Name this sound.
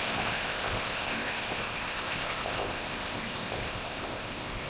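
frying pan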